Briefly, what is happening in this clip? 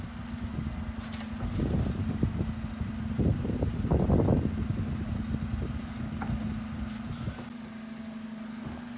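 Refuse collection lorry running with its Terberg OmniDEL bin lifter at work.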